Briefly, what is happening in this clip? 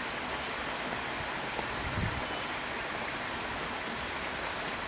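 Steady rushing noise of outdoor ambience.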